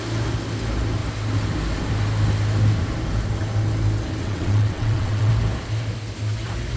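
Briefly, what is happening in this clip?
A motorboat's engine running steadily at low cruising speed, with a low hum.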